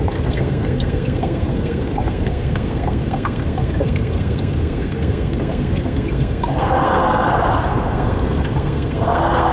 Forêt d'Éperlecques, France - Corbeaux D'Eperlecques
Corbeaux dans clairière forêt d'Eperlecques, en hiver.
11 February, ~18:00